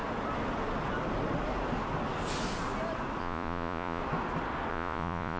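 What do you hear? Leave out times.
Busy city street at night: steady traffic noise from the road alongside, with the voices of passing pedestrians.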